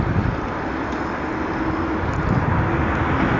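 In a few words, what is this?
vehicle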